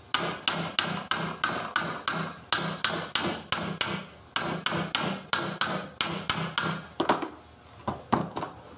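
Hammer blows on a forklift alternator's metal housing: one sharp blow, then a steady run of blows at about three a second for some seven seconds, each with a short ring, ending with a few last scattered blows.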